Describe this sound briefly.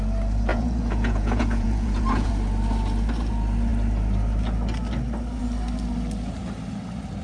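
Tracked excavator's diesel engine running steadily under work, with a higher whine that wavers up and down and a few sharp knocks as the bucket works the canal mud.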